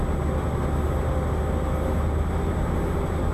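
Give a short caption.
Interior noise of a moving car picked up by a dash cam's built-in microphone: steady engine and road rumble.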